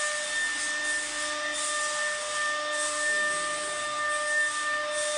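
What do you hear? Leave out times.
Mini CNC router's spindle motor running with a steady high whine over a hiss as the bit cuts into a wooden block.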